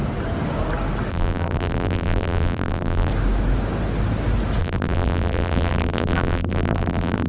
Soundscapes > Urban
Cardiff - Walking Through Town, Towards Womanby St 01
Cardiff, City, Citycentre, urban, fieldrecording